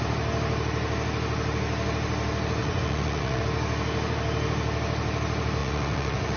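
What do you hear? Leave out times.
Portable car baler's hydraulic power unit running at a steady drone while its grapple arm works.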